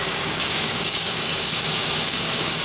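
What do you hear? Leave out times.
Bone-in ribeye steak sizzling in a hot cast iron pan, held on its fatty edge with tongs so the fat renders.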